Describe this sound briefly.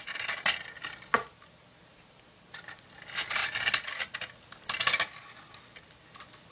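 Plastic Lego pieces clicking and rattling in short bouts of small taps as a toy car is rolled over a plastic grille ramp and the set's pieces are handled.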